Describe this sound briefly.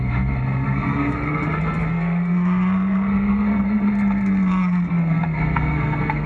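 Renault Clio R3 rally car's 2.0-litre four-cylinder engine heard from inside the cabin, driven hard.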